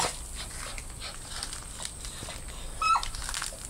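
A dog gives a short, high whine that falls in pitch about three seconds in, with a smaller sound just at the start, over faint rustling.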